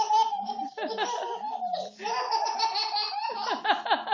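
A 13-month-old baby laughing hard in rapid repeated bursts, with a short break about two seconds in.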